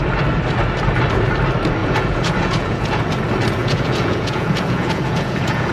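A rail vehicle running along the track: a steady low rumble with a quick, irregular clatter of clicks.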